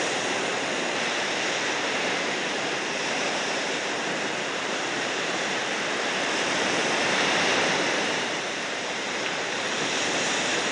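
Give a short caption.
Ocean surf.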